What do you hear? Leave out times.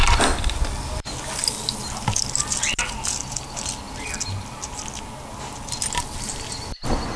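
Light clicking and tapping of small lighter parts being handled.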